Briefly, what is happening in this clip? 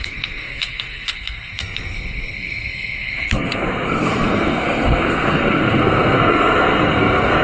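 Alpkit BruKit gas canister stove being lit: gas hissing.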